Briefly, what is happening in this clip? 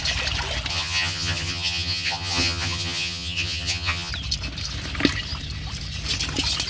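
Live crabs, with eels and small fish, stirring in a pot of water. Their legs and claws make a dense, continuous wet crackle of tiny clicks and scrapes, with small trickles of water.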